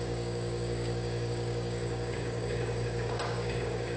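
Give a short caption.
Steady electrical hum with many evenly spaced tones, like mains hum.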